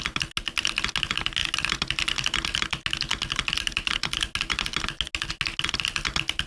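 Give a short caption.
Rapid, continuous typing on a stock Bakeneko60 aluminium-case keyboard with ePBT keycaps and Chosfox Hanami Dango green tactile switches (JWK-made, nylon housings, 67 g springs), with all sound dampening removed. Dense keystroke clicks with a few brief pauses.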